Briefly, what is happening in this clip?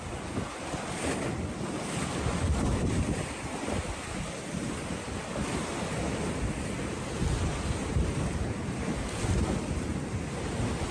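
Whitewater rapids rushing and churning around a metal-hulled river boat, with irregular low thumps as the boat meets waves and wind buffeting the microphone.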